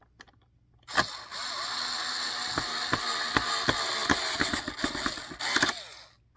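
A cheap cordless drill driving a screw: the motor whirs for about five seconds, and through the second half its clutch ratchets with several clicks a second. The clicking means the screw is fully seated and the clutch is slipping rather than stripping the screw or thread. A few single clicks come near the start and near the end.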